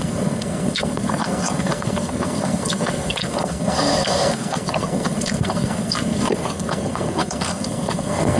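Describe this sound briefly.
People eating rice and fish by hand: many small clicks and taps of food being picked up and chewed, over a steady low background noise.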